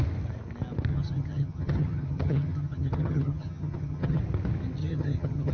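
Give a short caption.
Aerial fireworks going off in quick succession.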